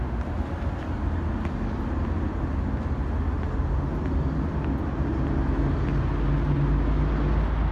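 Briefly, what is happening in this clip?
Road traffic noise with a large vehicle's engine running.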